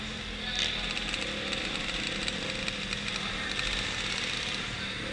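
Flat-track dirt bike engine running hard at a fairly steady pitch, heard from a camera mounted on the bike, with another racing motorcycle close ahead. A brief sharp sound about half a second in.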